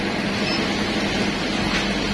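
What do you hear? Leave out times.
Steady hum and hiss of a shop's background noise.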